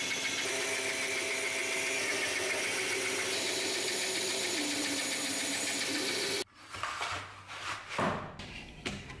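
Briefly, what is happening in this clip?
A chisel shaving and scraping along a strip of wood in repeated strokes.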